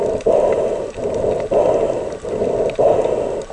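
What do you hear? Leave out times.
Underwater sound picked up by a camera: a faint hiss with scattered crackling clicks and a faint steady tone.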